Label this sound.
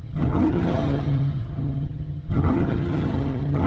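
car engine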